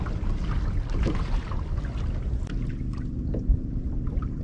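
Wind noise on the microphone aboard a fishing boat, with a steady low hum from the boat's motor joining about three seconds in.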